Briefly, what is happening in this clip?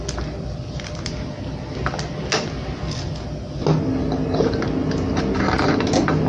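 Hands handling a circuit board and its small metal parts on a wooden workbench.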